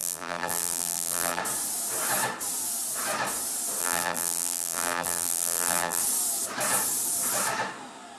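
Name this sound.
paint sprayer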